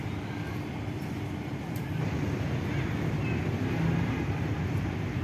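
Road traffic as a steady low rumble, a little louder from about one and a half seconds in.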